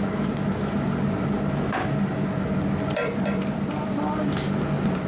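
A metal spoon clinking and scraping against kitchen containers as a chopped herb mixture is spooned into yogurt, with two clearer knocks that ring briefly, about one and a half and three seconds in. A steady hum runs underneath.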